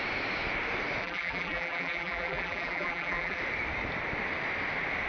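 Steady rushing outdoor noise with a constant hiss, broken by a brief dropout just after the start and two short ticks about one and a half seconds in.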